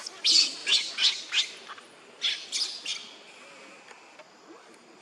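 Baby macaque crying with short, shrill, high-pitched squeals repeated two or three times a second, which stop a little after three seconds in.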